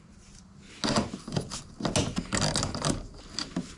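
Irregular clicks and knocks of a tachometer being handled and worked into a hard plastic instrument cluster housing. They start about a second in and come in an uneven run.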